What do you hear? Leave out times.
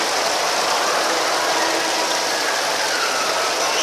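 Water from a small rock-wall fountain spilling down its stone cascades and splashing into the pool below: a steady, even rushing splash.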